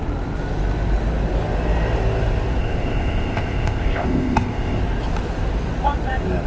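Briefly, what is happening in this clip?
Street background noise: a steady low rumble of road traffic, with a few faint passing-vehicle tones and scattered small clicks.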